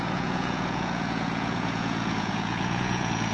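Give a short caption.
Engine of a heavy truck loaded with sugarcane pulling across a field.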